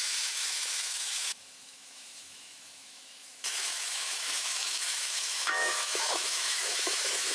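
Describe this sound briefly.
Boneless mutton pieces sizzling loudly in hot groundnut oil in a kadai.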